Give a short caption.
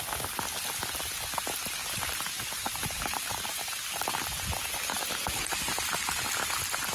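Steady rain falling on the open river around a kayak, with many separate drop hits close by.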